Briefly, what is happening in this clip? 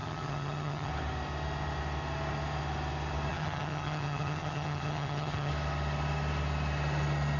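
Diesel engine of a Dynapac double-drum asphalt roller running steadily with a low drone as it works back and forth over fresh asphalt.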